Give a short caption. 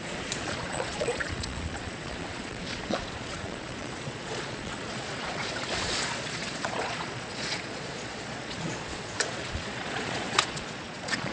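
River water moving and lapping.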